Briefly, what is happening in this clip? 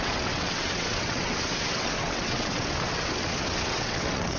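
Loud, steady wind rush buffeting the microphone of a camera riding on a moving motorcycle, with a constant low rumble underneath.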